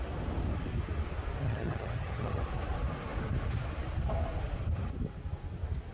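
Low rumble of wind buffeting a handheld phone's microphone, with irregular bumps from the phone being handled while walking.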